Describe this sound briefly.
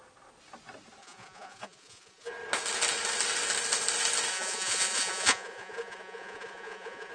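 Arc welding on steel rods.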